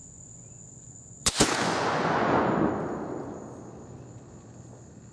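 CVA Hawken percussion black-powder rifle firing once, about a second in: a sharp snap of the cap and, a split second later, the main charge goes off with a kapow, the report dying away over about two seconds. The short gap is a slight hang fire, which the shooter thinks could be moisture in the nipple or the Pyrodex charge. Crickets chirp steadily throughout.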